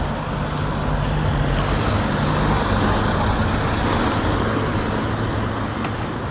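A motor vehicle driving past, with an engine hum under its road noise, growing to its loudest about one and a half to two and a half seconds in and then fading.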